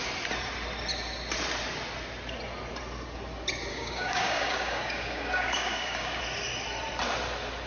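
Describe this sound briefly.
Badminton doubles rally.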